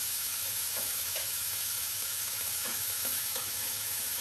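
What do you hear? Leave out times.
Minced pork sizzling in hot oil in a wok.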